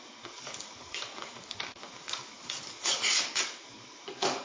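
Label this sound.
paper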